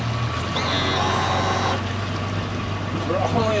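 Yamaha 200 outboard motor running at low speed as the boat is manoeuvred, a steady low hum whose note drops slightly about half a second in.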